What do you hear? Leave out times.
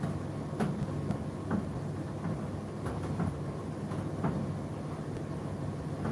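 Indesit IDC8T3 condenser tumble dryer running mid-cycle: a steady low motor and fan hum, with irregular light knocks as the load tumbles in the drum.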